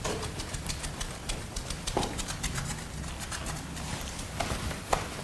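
Cloth held in a rubber-gloved hand wiping a tiled wall, giving faint, irregular rubbing sounds and small taps.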